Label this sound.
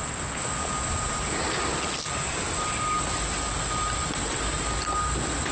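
insects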